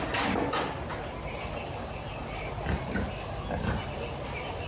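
A bird calling over and over with short high chirps that slide downward, about one a second. A few knocks and a low grunt-like sound come in the first second, as the pig shifts in the metal weighing crate.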